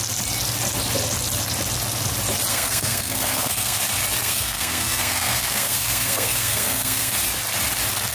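Diced chicken gizzards, liver and vegetables sizzling in a wok as a spatula stirs and scrapes through them, the sizzle swelling about two and a half and five and a half seconds in.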